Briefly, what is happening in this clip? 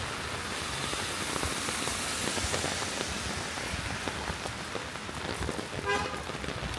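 Steady rain falling on a city street.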